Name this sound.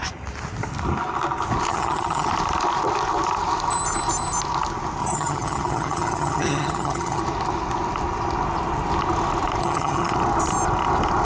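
engine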